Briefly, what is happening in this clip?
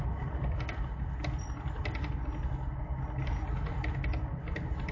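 Inside a moving vehicle: a steady low engine and road rumble with frequent light, irregular rattling clicks from the body and fittings.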